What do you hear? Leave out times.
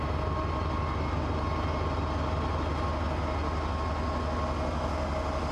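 Empty container flat wagons of a freight train rolling past, wheels rattling over the rails.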